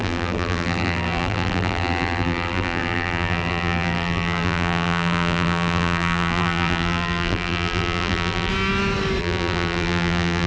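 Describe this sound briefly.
IAME KA100 100cc two-stroke kart engine running at race pace over a lap.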